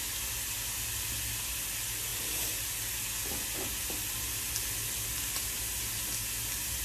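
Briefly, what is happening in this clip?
Cumin seeds, chopped garlic and ginger sizzling steadily in hot oil in a small pan: a tadka frying until the spices turn red. A few faint clicks sound over the even sizzle.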